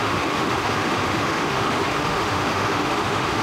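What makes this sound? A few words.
fire engine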